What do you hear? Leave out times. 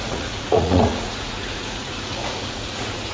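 Water pouring steadily from three wall spillway spouts into a koi pond, a continuous splashing rush.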